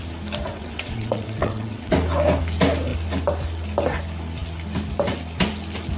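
Onions, shallots and sliced red chillies sizzling in hot oil in a non-stick wok while a nylon spatula stir-fries them, with repeated scrapes and taps of the spatula against the pan. A steady low hum runs underneath.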